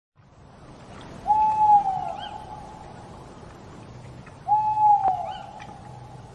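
An owl hooting twice, about three seconds apart, each hoot a single held note that drops at the end, with faint higher bird chirps behind.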